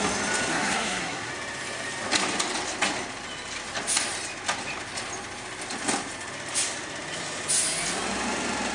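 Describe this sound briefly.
Peterbilt 320 automated side-loader garbage truck working its hydraulic arm to grab, lift and empty wheeled trash carts, in several cycles. The engine revs up to drive the hydraulics, with a whine that bends up and down, and plastic carts bang and clatter as they are shaken into the hopper and set back down.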